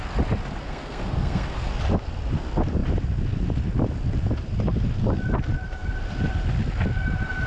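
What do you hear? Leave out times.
Mountain bike descending a rough dirt trail: wind rushing over the bike-mounted camera's microphone, with tyre rumble and many knocks and rattles from the bike over roots and bumps.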